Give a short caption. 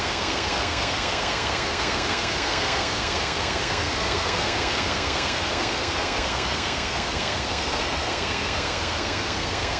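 Steady outdoor ambience: an even, unbroken hiss, strongest in the upper range, over a low rumble.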